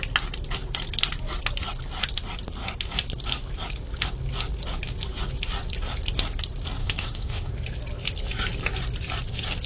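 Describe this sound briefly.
Tap water running into a concrete sink while a knife scrapes the skin off a carrot in quick, repeated strokes.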